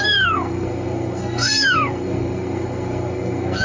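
Three-week-old Bengal kitten crying with three high mews, each rising then falling in pitch. It is distressed at being held up and stretched out, which makes it feel insecure.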